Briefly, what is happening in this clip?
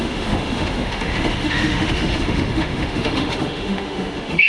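Onboard go-kart noise: a steady rattling rumble from the kart and its tyres on the track, with a few short high squeals through the corners.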